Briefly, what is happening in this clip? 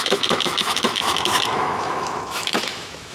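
Slip solution being sprayed from a hand spray bottle onto wet paint protection film.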